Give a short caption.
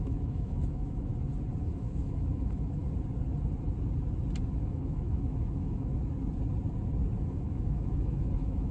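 Car driving on a paved road, heard from inside the cabin.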